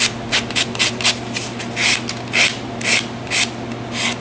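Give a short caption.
Hand nail file rasping back and forth across a long gel nail, filing down the gel coat for removal.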